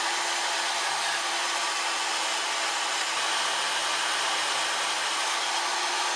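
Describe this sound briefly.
Vertical metal-cutting band saw switched on and sawing through rusty steel angle iron: a steady hiss of the blade in the metal over the motor's hum.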